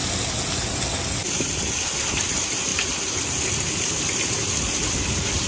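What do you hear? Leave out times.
Steady low rumble with an even hiss over it: street-food stall cooking noise, fish frying on a hot griddle over a gas burner.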